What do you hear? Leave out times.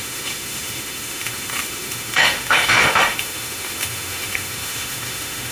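Breaded red snapper fillets shallow-frying in hot oil in a stainless steel skillet.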